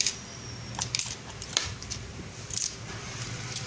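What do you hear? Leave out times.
Clear plastic tackle boxes being picked up and moved, giving scattered sharp clicks and light rattles of the small metal fishing tackle inside, such as spring feeder hooks and rod guides.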